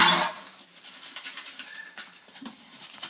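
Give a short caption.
Stainless-steel pots, bowls and plates clanking and clattering as they are washed by hand and set down in a steel sink.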